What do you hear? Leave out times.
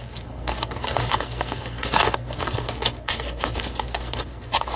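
Packaging of a boxed Bluetooth headset being cut and torn open by hand.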